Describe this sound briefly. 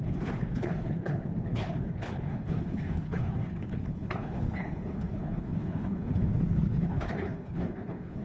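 A car moving slowly, heard from inside the cabin: a steady low engine and road hum.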